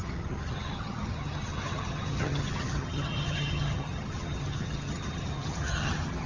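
Tap water running and splashing into a washbasin as hands are washed under it.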